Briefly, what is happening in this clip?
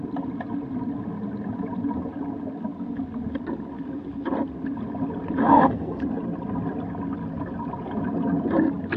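Muffled underwater ambience picked up by a submerged camera: a faint steady hum with a few short knocks.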